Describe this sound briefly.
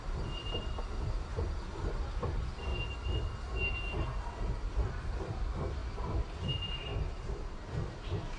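Subway station din.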